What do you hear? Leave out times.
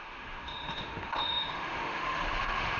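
Motorcycle on the move as heard from the bike.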